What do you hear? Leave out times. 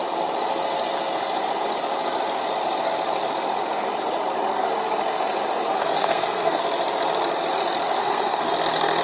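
John Deere 5045D tractor's three-cylinder diesel engine running steadily as the tractor pulls an implement through wet paddy mud on half cage wheels.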